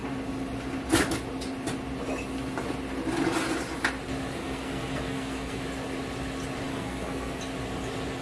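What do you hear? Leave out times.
Restaurant kitchen work sounds: a steady machine hum under scattered clinks and knocks of dishes and utensils.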